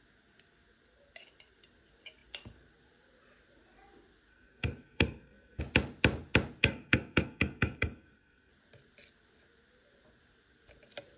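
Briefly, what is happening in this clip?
A spoon knocking and scraping against a clear cup while stirring peanut butter into a thick chocolate smoothie mixture.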